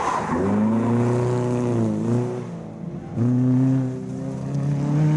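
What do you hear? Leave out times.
Rally car engine revving hard under acceleration.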